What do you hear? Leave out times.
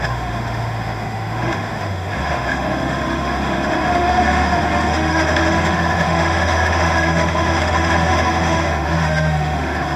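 Boat engine running steadily under a constant rush of wind and water, its pitch drifting slowly up and down.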